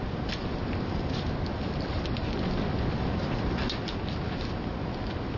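Light scratching and soft clicks of hands rolling sliced deli meat and cheese on a paper plate, over a steady background hiss; a sharp click about four seconds in is the loudest.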